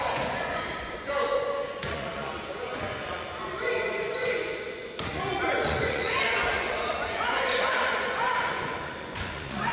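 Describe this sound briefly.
Indistinct voices of players and spectators echoing in a large gymnasium, with a basketball bouncing on the hardwood court as it is dribbled.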